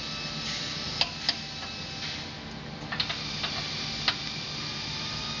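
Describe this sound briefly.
Hand ratchet being worked on a suspension mounting bolt: about a dozen sharp metal clicks, unevenly spaced, over a steady low hum.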